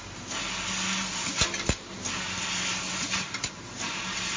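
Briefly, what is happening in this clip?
A 500 W fiber laser cutting machine cutting sheet metal.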